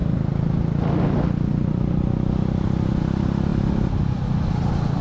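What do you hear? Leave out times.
Techspeed P1000 kart engine running hard at racing speed, heard from the driver's helmet. Its note drops a few times as the kart slows for corners and climbs again out of them.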